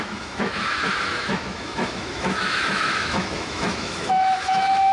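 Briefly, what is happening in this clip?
Two steam locomotives double-heading a train, BR Standard 5MT 4-6-0 No. 73050 and 9F 2-10-0 No. 92212, working past with rhythmic exhaust beats and hissing steam.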